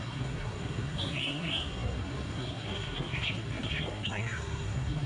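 Caged red-whiskered bulbuls giving short chirping calls, two bursts of quick notes, about a second in and again past three seconds, some sliding down in pitch. They are the challenge calls of bulbuls matched against each other. A steady low hum runs beneath.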